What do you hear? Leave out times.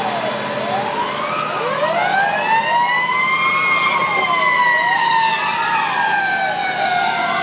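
Fire truck sirens on the move, heard from inside the cab.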